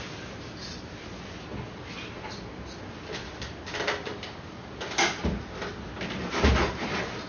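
Irregular knocks, rattles and rustling of household objects being handled and moved about a room, with a few sharper knocks about two and a half, five and six and a half seconds in.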